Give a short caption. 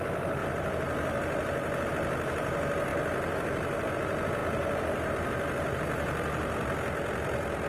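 A 640 tractor's diesel engine running steadily and loudly while powering a wheat thresher, the thresher's machinery running along with it.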